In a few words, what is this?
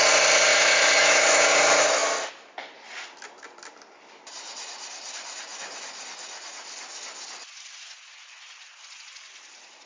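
grinder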